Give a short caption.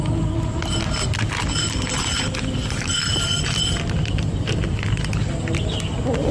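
Crackling and clicking from a plastic snack packet being handled.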